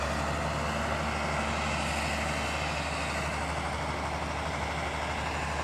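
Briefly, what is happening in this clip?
Samsung hydraulic excavator's diesel engine running steadily as it clears trees and brush.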